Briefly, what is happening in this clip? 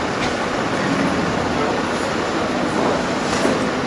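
Steady, even rushing background noise of a hall, with no distinct events standing out.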